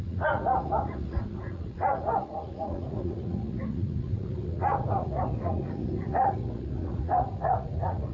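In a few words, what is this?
dog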